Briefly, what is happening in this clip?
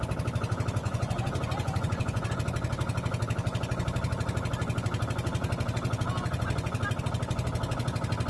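Small engine aboard an outrigger boat running steadily and loudly at an even, idling speed, with no change in pace.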